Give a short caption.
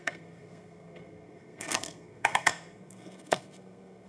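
Kitchen knife chopping on a plastic cutting mat.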